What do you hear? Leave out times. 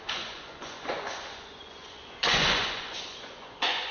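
Footsteps on a bare concrete floor in an empty, echoing garage.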